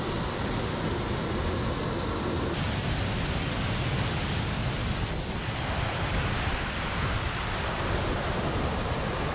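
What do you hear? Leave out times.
Loud, steady rush of a waterfall plunging into a pool, heard up close. Its tone changes abruptly several times.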